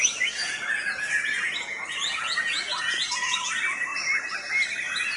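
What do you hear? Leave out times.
Several caged white-rumped shamas (murai batu) singing at once, a dense, overlapping mix of rapid whistles, trills and chirps.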